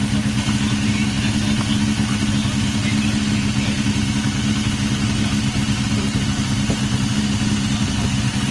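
Motorcycle engines idling steadily while stopped at a traffic light, a low, even engine note with no revving.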